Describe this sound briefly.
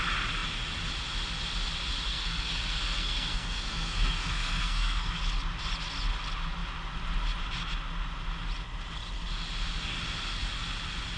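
Steady wind rush buffeting the action camera's microphone, with the drone of the vehicle's engine running beneath it.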